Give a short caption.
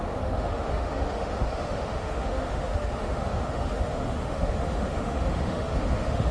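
Steady road traffic noise from nearby bridges.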